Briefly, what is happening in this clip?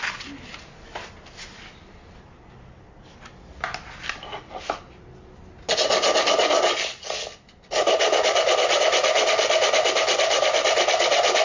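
Hand sanding: a small wooden block with metal end caps rubbed back and forth on a sheet of sandpaper laid flat on a board. The sanding comes in runs of rapid, even strokes.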